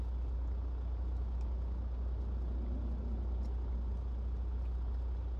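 Steady low rumble of an idling truck engine, heard inside the cab, with a few faint soft clicks over it.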